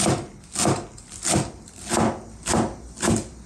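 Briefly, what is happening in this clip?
Cleaver-style kitchen knife chopping green onions on a round wooden cutting board.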